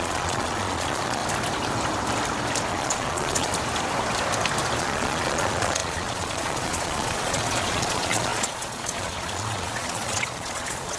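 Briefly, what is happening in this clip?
Backyard water feature running.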